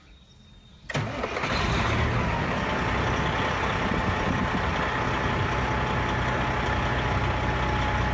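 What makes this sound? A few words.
truck engine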